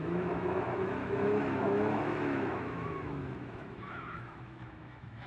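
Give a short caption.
Toyota FJ Cruiser's 4.0-litre V6 engine revving under load while climbing a dirt off-road track.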